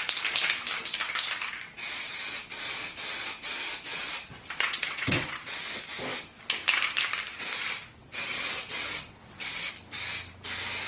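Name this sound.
spray can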